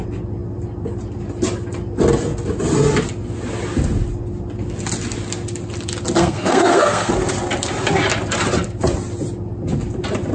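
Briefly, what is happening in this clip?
Cardboard laptop packaging and its plastic-sleeved contents being handled on a table: scattered knocks and thumps as box pieces are moved and set down.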